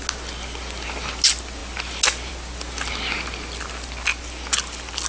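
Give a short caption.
A person chewing and biting fried chicken close to a microphone: scattered crunches from the crispy coating and wet chewing, irregular throughout. A steady low hum runs underneath.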